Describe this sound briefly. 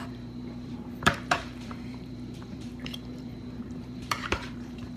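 A metal spoon and chopsticks clink and scrape against a ceramic plate while a salad is tossed. The taps are scattered and irregular.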